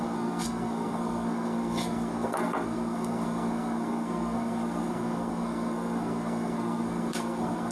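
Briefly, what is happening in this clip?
A steady low hum with a faint higher whine. Over it come a few small clicks and taps of parts and tools handled on the workbench.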